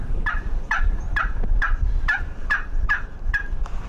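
A series of about nine evenly spaced turkey hen yelps, about two a second, each note dropping in pitch, the calling that hunters use to draw gobblers in. A low steady rumble runs underneath.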